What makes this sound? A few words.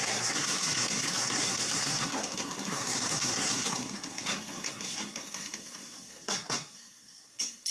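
drill press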